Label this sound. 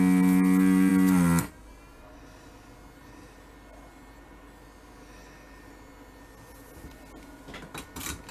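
machine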